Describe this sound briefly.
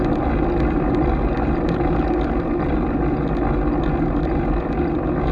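Steady riding noise picked up by a bicycle-mounted GoPro: rumble from the tyres and the road, wind on the camera, and faint rattling clicks throughout.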